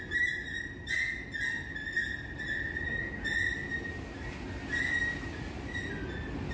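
Escalator squealing as it runs: a steady high squeal that wavers in strength, with short bursts of clicking every half second or so. It is an abnormal noise from an escalator only hours into service.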